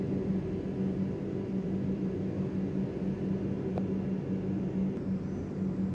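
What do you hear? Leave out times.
Renfe Class 130 (Alvia) electric train humming steadily with one low electrical tone as it pulls out.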